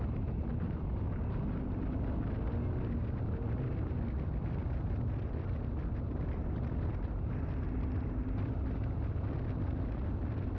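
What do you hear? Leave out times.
Side-by-side UTV driving fast on a dirt road: a steady, loud rumble of wind and road noise over the engine's hum, which wavers slightly in pitch as the speed changes.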